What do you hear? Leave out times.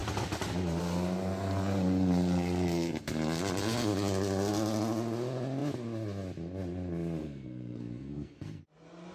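Rally car approaching and passing at speed on a gravel stage, its engine revving up and dropping back with each gear change. It grows steadily louder, is loudest as it goes by.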